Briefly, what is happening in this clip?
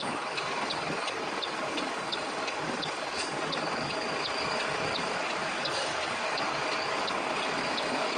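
Vehicle driving through city streets: steady engine and road noise, with a regular ticking throughout.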